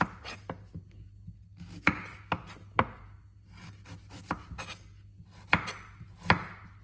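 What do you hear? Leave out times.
Kitchen knife chopping fresh ginger root on a wooden cutting board: irregular sharp knocks of the blade striking the board, in runs with short pauses.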